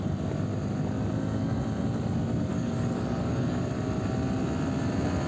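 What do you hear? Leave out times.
Yamaha R15 V3's 155 cc single-cylinder engine running under acceleration at speed, its pitch climbing slowly and the whole sound growing louder as the bike speeds up, mixed with wind rush over the microphone.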